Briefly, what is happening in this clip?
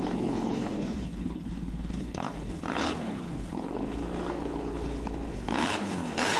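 Triumph Bonneville T120's 1200 cc parallel-twin engine idling at standstill.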